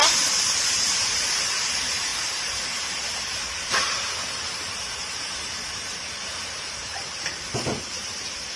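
Chunks of raw meat dropped by hand into a preheated stainless-steel pot, sizzling as they sear. A sudden hiss comes as the first pieces land and another about four seconds in, each fading slowly into a steady sizzle, with a soft knock near the end as another piece goes in.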